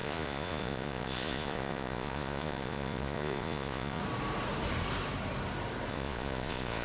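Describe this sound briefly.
Cousins Packaging Model 4100 rotary tower stretch wrapper running: a steady mechanical rumble with scattered clicks and knocks.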